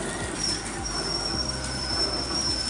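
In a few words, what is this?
packing machine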